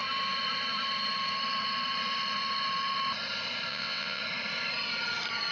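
Handheld gas torch burning with a steady hiss, heating a refrigerator's copper pipe until it glows red for brazing. A steady whistle runs over the hiss and cuts off about halfway through, where the sound drops slightly.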